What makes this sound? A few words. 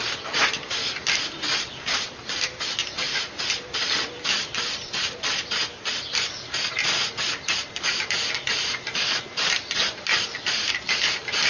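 spray can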